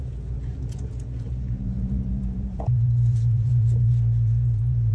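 A loud, steady low rumble that jumps louder about three seconds in, with a few short crisp cracks above it as a knife cuts through the crackling skin of crispy pork belly on a wooden chopping board.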